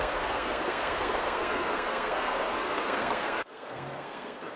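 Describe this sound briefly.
Fast river water rushing over a stony riffle.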